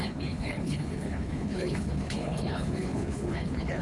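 Steady low rumble inside a CTA 'L' rail car, with people's voices talking indistinctly over it.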